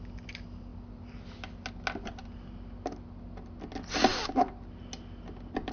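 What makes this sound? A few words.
power drill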